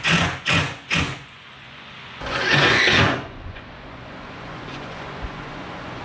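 Cordless DeWalt driver running in short bursts, five quick pulses and then one longer run of about a second, driving screws through ribbed metal roofing panels.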